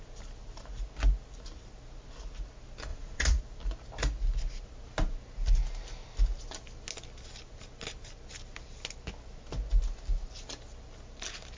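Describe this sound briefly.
2016 Panini Phoenix football trading cards being flicked through by hand and tapped down onto stacks on a table.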